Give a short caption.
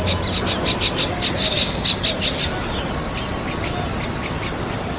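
Common myna chicks begging.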